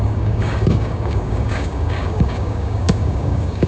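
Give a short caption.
Hard knocks of concrete blocks being handled and set down on a paved patio.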